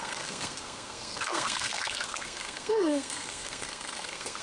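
A stream trickling steadily, with a rustle of leafy branches being pulled about one and a half seconds in and a short voice sound falling in pitch near three seconds.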